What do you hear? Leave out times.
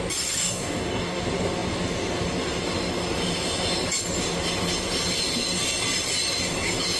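Loaded iron-ore wagons rolling past on a curve.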